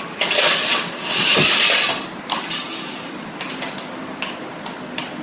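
Sparse sharp plastic clicks from a toy car's handheld remote control being fiddled with. A louder rustling scuffle comes about half a second to two seconds in.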